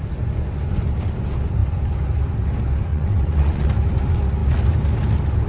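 Heavy truck driving on a rough unpaved mountain road, heard from inside the cab: a steady low engine and road noise with light rattling of the cab.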